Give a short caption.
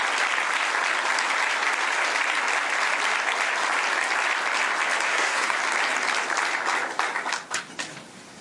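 A crowd applauding steadily.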